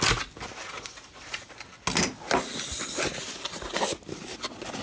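Cardboard shipping box being opened by hand: tearing and rustling of the cardboard, with two sharp snaps about two seconds in.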